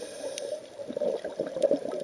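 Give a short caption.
Scuba diver breathing through a regulator underwater.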